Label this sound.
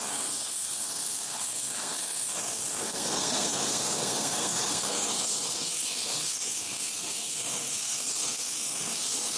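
gas torch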